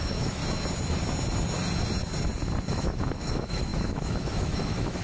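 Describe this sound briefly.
The Boeing 737's jet engines run steadily at taxi power: a continuous rumbling roar with thin, steady high-pitched whining tones on top.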